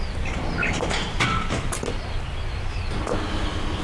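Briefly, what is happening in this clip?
Outdoor ambience of small birds chirping, short falling calls, over a steady low background, with a few sharp clicks scattered through.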